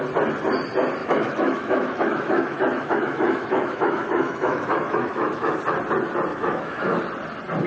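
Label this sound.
ride-on train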